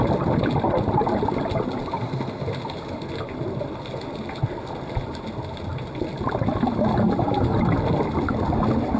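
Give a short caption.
Underwater recording of a scuba diver's breathing.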